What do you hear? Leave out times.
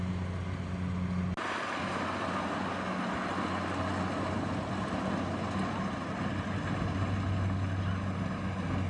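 Kubota DC70Plus rice combine harvester's diesel engine running steadily under load while cutting and threshing rice, a loud, even low drone.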